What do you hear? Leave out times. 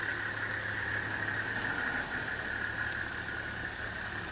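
Engines of Toyota Land Cruiser pickups running at low speed as the vehicles roll past one after another.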